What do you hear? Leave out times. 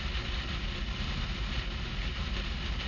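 Kawasaki Ninja H2's supercharged inline-four running at a steady motorway cruise, under heavy wind rush on the bike-mounted microphone. The level stays even throughout, with no change of throttle.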